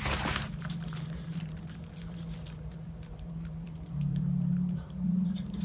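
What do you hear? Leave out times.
Bubble wrap and plastic packing being handled and pulled apart.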